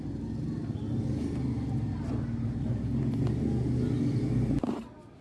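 A motor vehicle engine running steadily with a low rumble, cutting off abruptly near the end.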